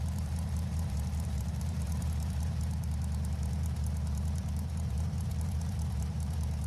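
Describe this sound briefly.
Air-cooled flat-four engine on a test stand, idling steadily through short open exhaust stubs, with a fast, even exhaust pulse and no change in speed.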